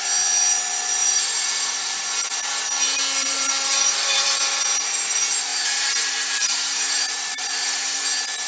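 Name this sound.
table saw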